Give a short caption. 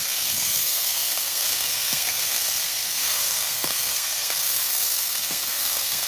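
Dried fish frying in hot oil in an iron kadai: a steady, loud sizzling hiss.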